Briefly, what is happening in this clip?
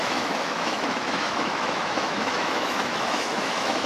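BNSF double-stack container train's well cars rolling past: a steady, unbroken clatter and rumble of steel wheels on the rails.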